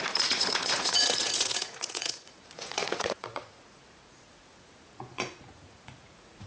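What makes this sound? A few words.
chocolate chips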